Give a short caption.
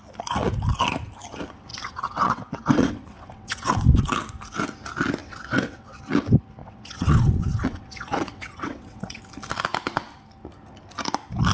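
Freezer frost being bitten and chewed close to the microphone: a run of crisp, crackly crunches with short pauses and a few deeper crunches.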